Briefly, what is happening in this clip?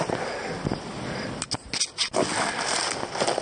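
A hiker's footsteps on rock and through brush: irregular scuffs, crackles and clicks of boots and branches rubbing past.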